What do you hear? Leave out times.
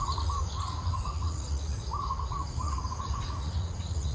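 Insects chirring in quick, steady high-pitched pulses.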